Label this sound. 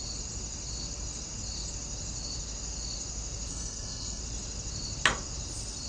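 insect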